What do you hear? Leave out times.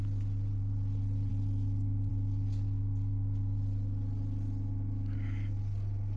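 ED9M electric multiple unit giving off a steady low electrical hum with a few overtones, unchanging throughout.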